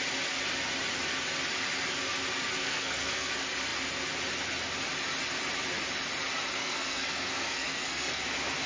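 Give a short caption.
Large vertical band saw running steadily while red meranti timber is fed through it to be sawn into boards. A continuous, even machine noise with a steady hum.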